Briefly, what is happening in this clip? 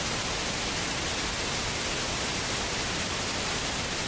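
Steady, even static hiss with nothing else in it, the noise floor of an old videotape recording.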